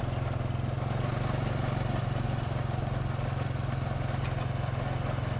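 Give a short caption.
Motorcycle engine running steadily at an even cruising speed, heard from on board the moving bike.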